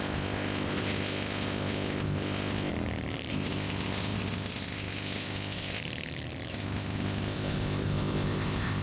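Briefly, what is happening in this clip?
Citroën 2CV race cars' air-cooled flat-twin engines buzzing round a dirt track, their pitch rising and falling as the cars accelerate, lift and change gear through the bend.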